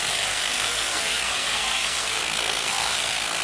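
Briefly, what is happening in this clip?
3-million-volt Tesla coil firing: high-voltage arcs breaking down the air in a loud, continuous buzzing crackle.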